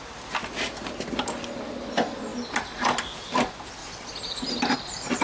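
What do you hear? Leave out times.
Irregular metal knocks and clunks as a belt sander and its guard are handled and set down on a steel-topped workbench.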